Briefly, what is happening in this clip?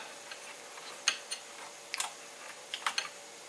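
Scattered small plastic clicks and ticks of banana-plug test leads being handled and pushed into a bench power supply's output terminals.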